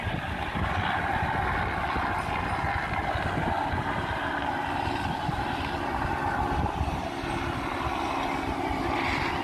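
A steady engine drone, with uneven low wind rumble on the microphone.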